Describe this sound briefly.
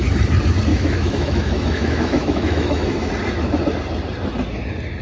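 Amtrak passenger train passing close by: diesel locomotive rumble and the clatter of wheels on the rails, fading steadily as the train moves away.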